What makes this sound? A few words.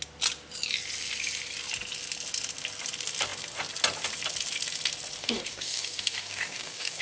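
frying egg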